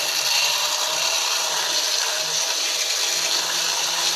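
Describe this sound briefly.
A jet of water from a hand-pumped pressure sprayer hissing and splashing steadily onto a plastic upper intake manifold, over a continuous mechanical rattle.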